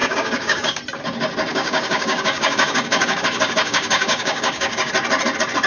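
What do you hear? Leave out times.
Flush-cut hand saw rasping through small protruding wooden wedges to trim them level with a hardwood board.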